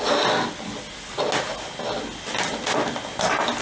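Hands handling USB cables and jumper wires around two Arduino boards on a wooden desk: a short rustle, then a few light clicks and taps.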